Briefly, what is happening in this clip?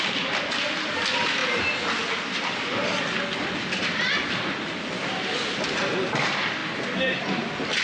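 Youth ice hockey play in an indoor rink: skate blades scraping, and sticks and puck clacking on the ice and boards in many short, sharp knocks, under shouting voices from players and spectators.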